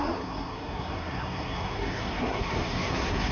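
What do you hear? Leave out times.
A WDP4 (EMD GT46PAC) diesel-electric locomotive passes at speed, its 16-cylinder two-stroke engine running loud over the rumble of the train.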